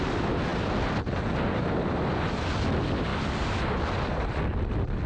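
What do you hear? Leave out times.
Freefall wind rushing across a skydiver's camera microphone: a loud, steady roar of wind noise.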